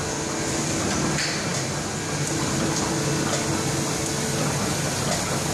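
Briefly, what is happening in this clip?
Waite & Saville steel-engraving printing press running: a steady, dense mechanical clatter of the press and its sheet feed, with a faint hum underneath.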